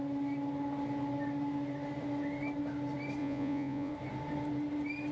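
Inside a ScotRail Class 318 electric multiple unit: a steady, even hum with several fixed pitches over a noisy rumble, with a few faint, short squeaks.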